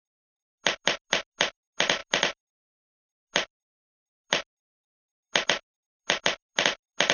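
Sharp clicks of a Maglite XL100 LED flashlight's tail-cap push switch, about sixteen in irregular groups of one to three, as the light is clicked out of its lockout mode and comes on.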